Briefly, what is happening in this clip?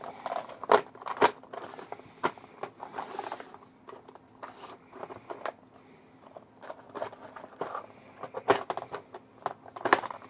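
Plastic bento box lid being fitted and pressed down onto the box: scattered light plastic clicks and knocks at irregular times, with some rustling between them.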